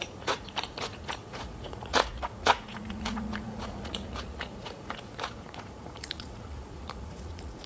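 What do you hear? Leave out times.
Close-miked chewing of a chicken-mayonnaise sandwich on soft white bread with lettuce.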